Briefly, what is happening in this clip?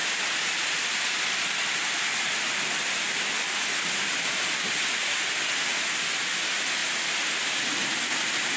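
PDQ LaserWash touchless car wash spraying a car with high-pressure water jets, a steady loud hiss.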